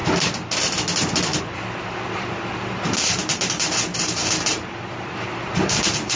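Arc welder crackling as bracing is tacked onto the steel body of a 1940 Ford. There are two bursts of rapid crackling, each about a second and a half, one just after the start and one about three seconds in, over a faint steady hum.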